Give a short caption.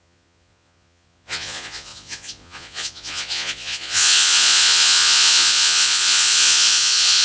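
Marinated chicken pieces sizzling as they fry in a small electric pot, stirred with a silicone spatula.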